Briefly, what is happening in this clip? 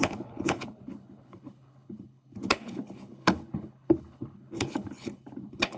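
Chef's knife cutting potatoes on a cutting board: a run of irregular knocks as the blade strikes the board.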